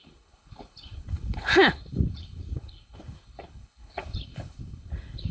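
Footsteps on a cobblestone pavement with a low rumble from walking. About two seconds in there is one short call that falls steeply in pitch.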